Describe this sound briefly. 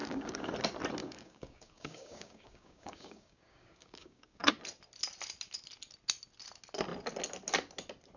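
Wooden toy trains and freight cars handled and pushed along wooden track, making irregular clicks, clacks and short rattles with quiet gaps between them.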